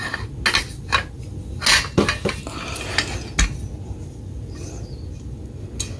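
Hex key clicking and tapping against a bolt head and the pull-up bar's swing arm as the bolt is fitted and turned: a few scattered sharp clicks, the loudest about one and a half seconds in.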